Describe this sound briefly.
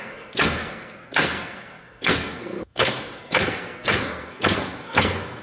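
Nails being driven into the OSB sheathing of a small porch roof.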